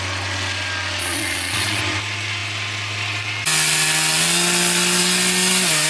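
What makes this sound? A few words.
chainsaw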